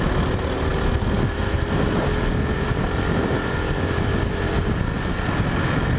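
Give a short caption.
Small four-stroke go-kart engine run flat out on a top-speed run, under heavy wind noise on the microphone.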